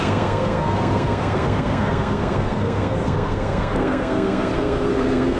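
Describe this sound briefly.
Motorboats passing on a river, a steady mix of outboard engines running and water rushing.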